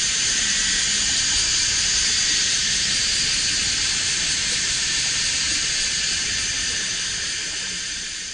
泉源橋, 大溪區承恩路 - On the bridge
Stream sound, Cicada cry, Traffic sound, On the bridge
Daxi District, Taoyuan City, Taiwan, 9 August 2017